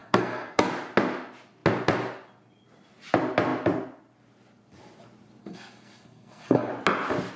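Hammer knocking a tight-fitting plywood panel down into a wooden base frame: a quick run of sharp blows, a pause, three more, then two near the end.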